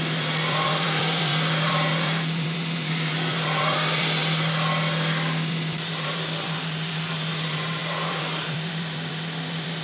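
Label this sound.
belt grinder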